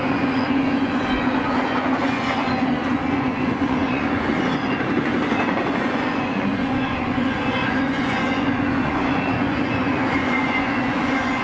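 Double-stack intermodal container well cars rolling past at speed: a steady rumble and clatter of steel wheels on rail, with thin, faint high squeals from the wheels.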